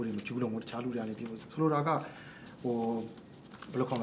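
Only speech: a man talking in Burmese, with short pauses between phrases.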